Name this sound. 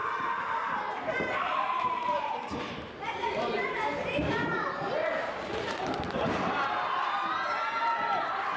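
body slam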